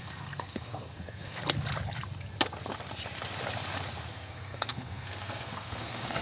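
Water sloshing and water-hyacinth leaves rustling as a person wades through a weed-choked ditch, with a few small knocks and splashes scattered through.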